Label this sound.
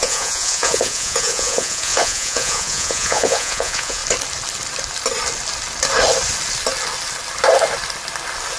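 frying pan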